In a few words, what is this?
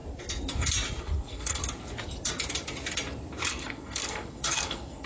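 ratchet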